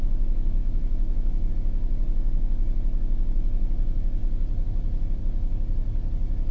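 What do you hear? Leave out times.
Small car's petrol engine at a fast idle of about 2000 rpm while warming up after a cold start, heard from inside the cabin.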